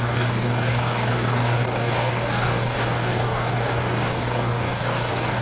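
Electric noodle-cutting machine running: a steady low motor hum over an even whirring rush as a sheet of dough is fed through its rollers and cut into noodles.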